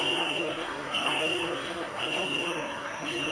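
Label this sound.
backup alarm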